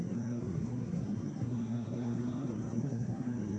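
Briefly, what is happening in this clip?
Steady low hum of an aquarium hall's background noise, with a faint high whine and a murmur of distant voices.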